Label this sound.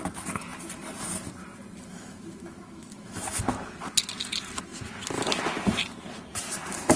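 cardboard box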